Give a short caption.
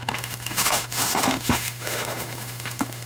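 Cardboard and paper packaging being pulled apart and torn off a toy playset by hand: irregular crinkling and tearing with a few sharper snaps.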